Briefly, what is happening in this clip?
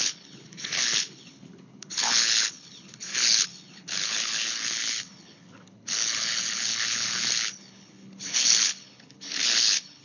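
Corded electric impact wrench hammering on the rocker-arm bolts of a diesel engine's cylinder head.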